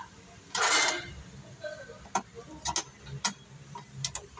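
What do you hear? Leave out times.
Hand ratchet clicking in short, irregular runs as bolts are tightened on a metal battery tray.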